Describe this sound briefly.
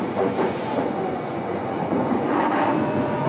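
Running sound inside a JR East E233 series electric train's motor car (MoHa E233-7406): a steady rumble of wheels on rail with scattered clicks over rail joints. Over this runs the traction motors' whine, its pitches slowly rising.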